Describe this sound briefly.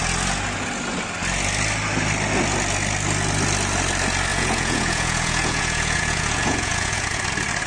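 Diesel engines of a tractor and a backhoe loader running close by, engine speed rising and falling again and again.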